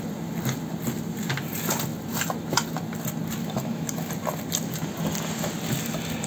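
Light scratchy clicks and rustles of a paper napkin wiping out a gutted pike, over a steady low hum.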